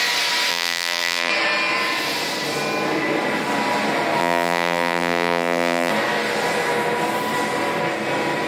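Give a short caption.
Drum floor sander running steadily as it grinds down a worn veneer parquet floor: a loud hiss of abrasive on wood over a steady motor whine.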